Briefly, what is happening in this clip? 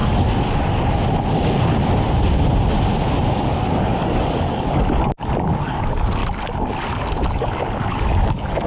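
Ocean surf and churning water, loud and close, with wind buffeting the microphone.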